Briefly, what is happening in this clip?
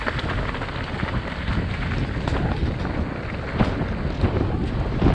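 Wind buffeting a helmet-mounted camera's microphone as a mountain bike rides down a rocky trail, with tyres crunching over loose stones and the bike rattling and clattering over the rough ground.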